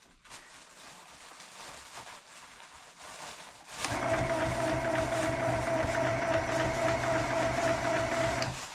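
Small electric sewing machine running and stitching for about five seconds, starting about three and a half seconds in and stopping suddenly: a steady motor whine with the rapid chatter of the needle.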